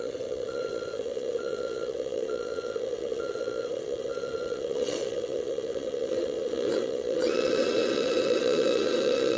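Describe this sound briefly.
1/14 scale RC Iveco 8x8 tipper truck.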